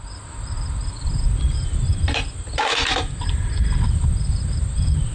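Outdoor ambience: insects chirping in a steady pulsing trill over an uneven low rumble, with a short sharp noise about two and a half seconds in.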